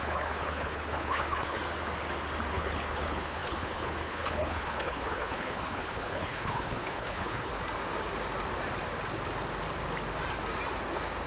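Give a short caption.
Shallow mountain stream flowing, a steady rush of water with a few faint clicks.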